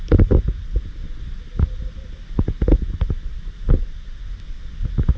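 Underwater sound picked up by a submerged camera: a steady low rumble of moving water with irregular clicks and knocks.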